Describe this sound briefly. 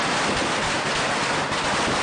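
Firecrackers going off, close and loud.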